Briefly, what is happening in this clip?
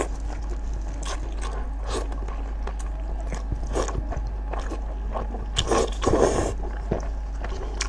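Close-up wet chewing and mouth smacking on sauced sheep's-head meat. Gloved hands squelch as they tear the meat apart. The clicks and smacks come at an irregular pace.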